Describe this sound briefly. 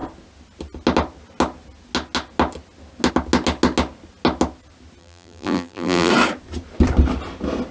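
Sharp clicks of small tactile push buttons being pressed on a 3D-printed plastic gadget, often several in quick succession, mixed with short bursts of rubbing and scraping as the hinged plastic device is handled and slid on a wooden tabletop.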